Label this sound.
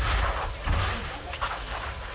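wind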